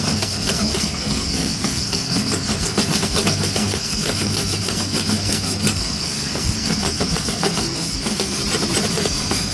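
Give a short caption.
Wire grill brush scrubbing back and forth over the hot slotted steel grate of a Skotti gas grill, a fast run of scratchy strokes as burnt-on grease is cleaned off, over a steady hiss.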